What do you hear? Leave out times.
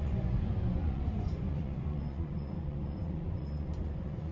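A Scania K270UB single-decker bus's diesel engine and road noise, heard from inside the passenger cabin while under way.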